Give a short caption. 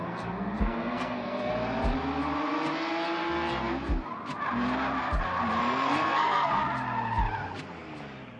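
A drift car's engine revving up and down through a run while its tires skid and squeal.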